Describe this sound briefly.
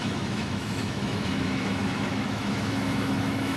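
New Holland combine harvester running under load while cutting grain.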